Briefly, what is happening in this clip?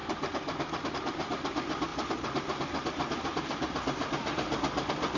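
Burrell steam traction engine 'Spider' (No. 3017) working along the road, its exhaust beating in a quick, even chuff-chuff rhythm that grows slowly louder as it approaches.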